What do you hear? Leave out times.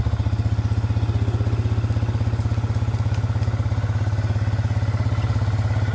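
Four-wheeler (ATV) engine running steadily at low speed as it tows a field-dressed buck, with an even pulsing exhaust note.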